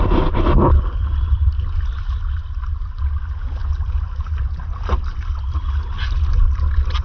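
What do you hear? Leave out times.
Water lapping and gurgling against a small wooden outrigger canoe, with a low wind rumble on the microphone and scattered knocks and splashes.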